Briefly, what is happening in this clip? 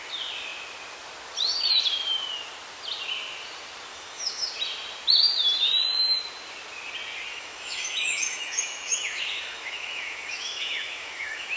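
Wild birds calling in the background.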